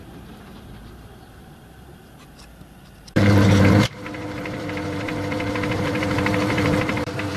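Metal-turning lathe with a four-jaw chuck starting up about halfway through with a brief loud burst, then running with a steady hum and a fast rattle that grows slowly louder. Before it, only faint steady workshop noise.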